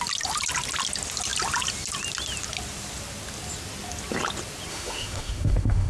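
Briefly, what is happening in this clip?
Shallow lake water splashing and trickling around a large common carp as it is held in the water and released.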